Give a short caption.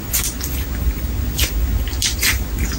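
Slime being mixed by hand: faint, irregular sticky clicks and small pops as it is worked.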